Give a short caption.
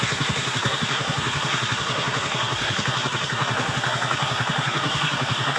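Small engine running steadily to drive a high-pressure crop-spraying pump, a fast, even pulsing that does not let up, with the hiss of the spray jet.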